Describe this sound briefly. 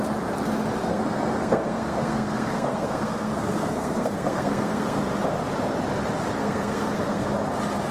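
City street traffic: buses and cars driving past with a steady engine and tyre hum.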